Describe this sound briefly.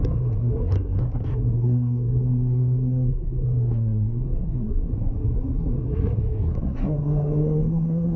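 Turbocharged 2.0-litre four-cylinder of a tuned Volkswagen Golf Mk6 GTI with a Milltek centre pipe and Ragazzon cat-back exhaust, heard from inside the cabin while lapping a track. Revs climb under full throttle and drop back several times with gear changes and lifts.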